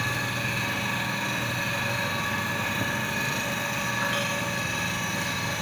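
Steady hum of running machinery, with several steady whining tones over a constant low drone.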